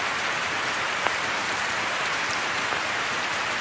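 Steady rain: an even hiss, with one slightly louder drop about a second in.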